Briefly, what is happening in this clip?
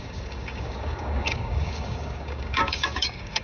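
Scattered metallic clicks and clinks of a gear puller and hand tools being handled at the nose of the crankshaft.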